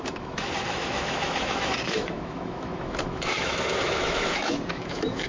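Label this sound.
bolt driver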